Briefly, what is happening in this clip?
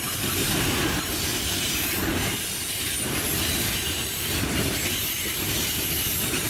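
Freight train of hopper and box wagons rolling past, steel wheels rumbling and clattering on the rails with squealing.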